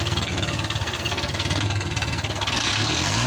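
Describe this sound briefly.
Vehicle engines labouring under heavy load as a truck tows a loaded minivan up a steep broken step.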